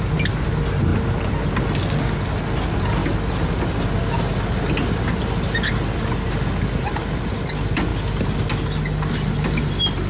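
Cat 320C tracked excavator's diesel engine running steadily under load while the boom and bucket work a dirt mound, with scattered sharp clicks and knocks; the loudest knock comes about seven and a half seconds in.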